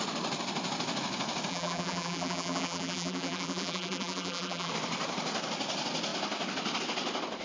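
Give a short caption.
Steam-hauled passenger train passing close by, a steady loud rumble and rattle of wheels on the rails.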